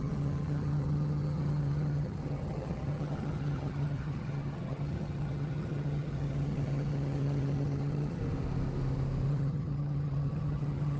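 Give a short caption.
Kawasaki Z650's parallel-twin engine running at fairly steady cruising revs, heard from the rider's seat.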